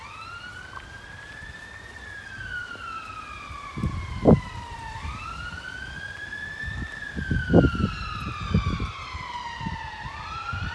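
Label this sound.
siren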